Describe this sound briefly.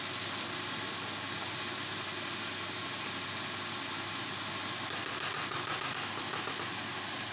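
Wooden spatula knocking against a frying pan while cabbage is stir-fried.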